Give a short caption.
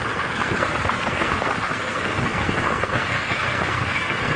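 Wind rushing over the microphone, mixed with engine and road noise from a moving vehicle.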